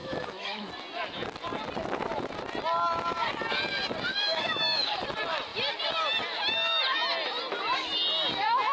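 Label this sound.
crowd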